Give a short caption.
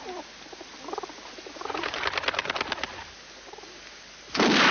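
Pigeons fluttering as they are let out of a wicker crate, with a quick flurry of wingbeats as a bird takes off.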